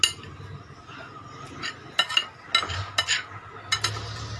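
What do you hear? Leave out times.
Eating at a table.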